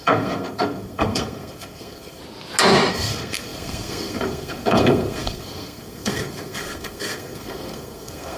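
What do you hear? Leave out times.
Vice grips (locking pliers) handled and clamped onto the steel roof skin at the windscreen corners: a series of metallic clicks and clanks.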